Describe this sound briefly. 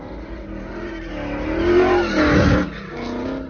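A car spinning donuts: its engine revs up and drops back over and over while the spinning tyres screech on the pavement.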